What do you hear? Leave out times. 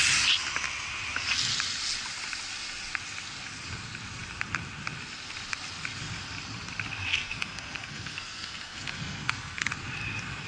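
Bicycle riding on wet asphalt: tyres hissing and crackling through surface water, with wind buffeting the camera microphone.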